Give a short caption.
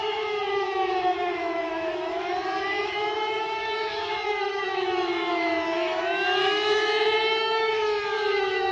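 A siren wailing.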